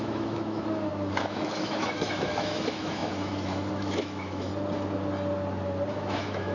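Komatsu hydraulic excavator's diesel engine running steadily under load as its bucket tears into the wood-framed upper wall of a house, with sharp cracks of splintering wood and siding, about five of them, the clearest about one and a half seconds in.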